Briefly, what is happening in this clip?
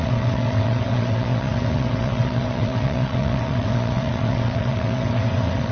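Steady electric hum of the over-the-range microwave's vent fan above the stove: a constant low drone with a few steady tones and even airy noise, unchanging throughout.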